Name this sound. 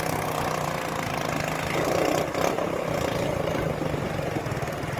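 motorcycle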